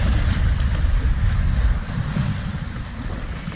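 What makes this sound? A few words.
wind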